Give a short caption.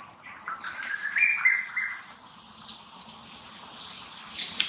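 Steady high-pitched insect chorus, like crickets or cicadas.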